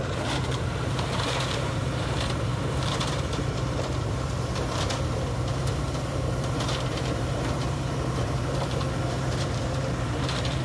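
Homemade concrete mixer built from a công nông (Vietnamese horizontal-engine farm truck) running, its single-cylinder diesel engine giving a steady low drone. Frequent sharp clatters and crunches sound over it.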